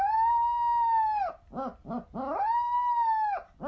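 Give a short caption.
A young puppy howling: about five drawn-out howls, each rising and falling in pitch.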